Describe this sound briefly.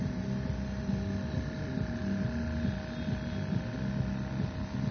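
A motor running steadily: a low, even hum with a thin steady whine above it.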